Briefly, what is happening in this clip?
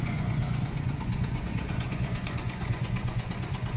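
Motorcycle engine running steadily with a low, even hum.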